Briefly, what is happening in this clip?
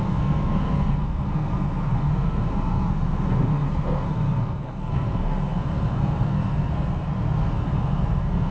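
Car engine running at low speed, a steady low rumble heard from inside the car's cabin.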